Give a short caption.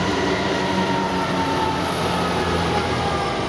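A Class 66 diesel freight locomotive with its EMD two-stroke V12 engine comes in and runs past.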